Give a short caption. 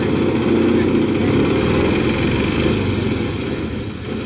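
Piaggio Ape Xtra LD three-wheeler's small single-cylinder engine running steadily.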